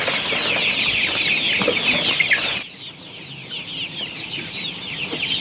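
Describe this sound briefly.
A large brood of chicks peeping constantly, many high chirps overlapping into one continuous chorus.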